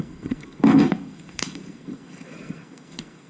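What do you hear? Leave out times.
Handling noise from a pried-apart plastic net handle and the net's metal frame: scattered light clicks and knocks.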